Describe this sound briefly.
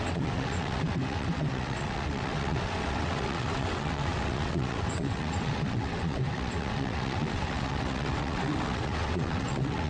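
A train running through a railway station: a steady rumble with wheel clicks over the rail joints and a steady whine.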